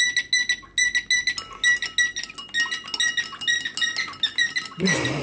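A metal teaspoon stirred against the sides of a glass tumbler, quick ringing clinks about five a second, while a cockatiel imitates the clinking with whistled chirps from about one and a half seconds in. Near the end a short rough, noisy sound.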